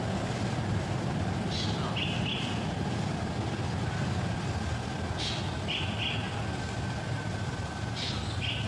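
A bird calling three times, about every three seconds: each call is a quick high falling note followed by two short notes, over steady outdoor background noise.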